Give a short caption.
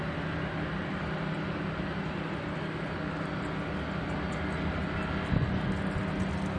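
Steady low drone of approaching Union Pacific GE diesel locomotives (C44-9W and C40-8W) running light, their engines giving a constant hum of several low tones.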